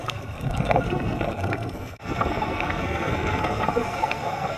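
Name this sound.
scuba bubbles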